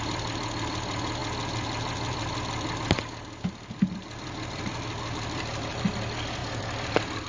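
Car engine idling steadily under the open hood, with a few sharp clicks and knocks from handling a little after three seconds in, around four seconds and near seven seconds.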